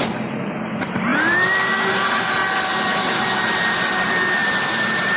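Mini USB vacuum cleaner's small motor switched on about half a second in, its pitch rising quickly to a steady high whine over a rush of air.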